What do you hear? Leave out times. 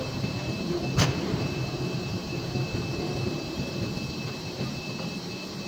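Ship-to-shore quay crane machinery running steadily as the spreader is hoisted on its wire ropes and trolleyed out over the ship, heard from the operator's cab.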